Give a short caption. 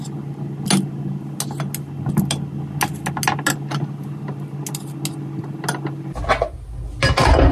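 Light clicks and taps of a metal spoon and knife against a ceramic bowl and dish while chopped egg salad is spooned onto fried tofu sushi.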